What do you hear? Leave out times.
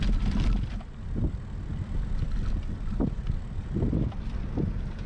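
Wind buffeting the microphone while riding a bicycle, a dense uneven rumble, with scattered knocks and rattles from the bike going over the road.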